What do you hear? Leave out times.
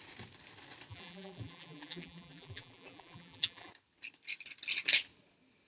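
Rough edges of two graham crackers grinding sideways past each other.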